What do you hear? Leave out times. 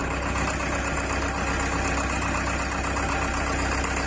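Powertrac Euro 55 tractor's diesel engine running steadily close by, with an even low hum and no revving.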